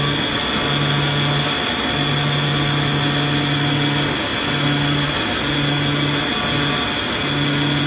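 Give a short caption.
AOKE DCZ70 CNC flatbed cutter plotter running as it cuts velvet cloth: a steady high-pitched whine.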